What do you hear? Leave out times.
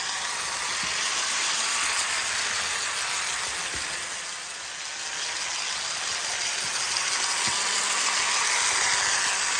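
Katsumi Diamond Series C59 HO-scale model steam locomotive running around a loop of track: a steady mechanical whir of its motor and gearing with the wheels rattling on the rails.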